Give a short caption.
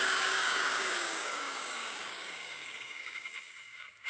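Handheld electric metal shears cutting through a vinyl gutter, the motor running with a rasping cut. The motor spins up.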